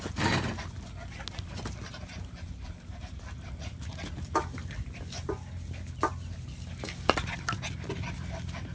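German Shepherd puppies, nearly 8 weeks old, playing: panting, with scattered short sharp sounds over a steady low hum. The loudest sharp sound comes about half a second in.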